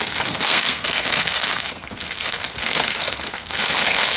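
Paper crinkling and tearing as a gift is unwrapped by hand, in several short rustling bursts with the loudest about two-thirds of a second in.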